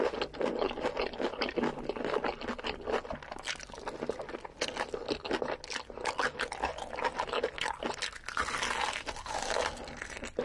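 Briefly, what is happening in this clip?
Close-miked eating of crispy fried chicken: dense, irregular crunching and crackling as the batter coating is bitten and chewed.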